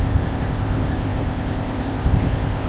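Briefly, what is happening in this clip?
A diesel engine idling steadily: a constant low rumble with an even hum that does not change.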